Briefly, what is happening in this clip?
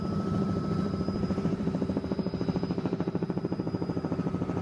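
Robinson R66 turbine helicopter in flight, heard from inside the cabin: a steady drone of rotor and Rolls-Royce RR300 turboshaft, with a low rumble under several steady high whine tones.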